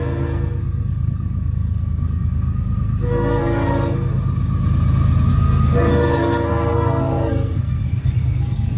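CSX GE ES44AH diesel locomotive sounding its multi-note horn. The end of a long blast comes first, then a short blast about three seconds in, then a final long blast of nearly two seconds, the close of a grade-crossing signal. Underneath is the steady rumble of the diesel engines and the train, growing louder as the locomotives pass close by.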